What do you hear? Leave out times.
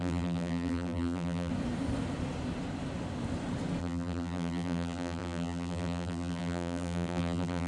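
Empty autorack freight cars rolling past close by: a steady rumble of steel wheels on rail.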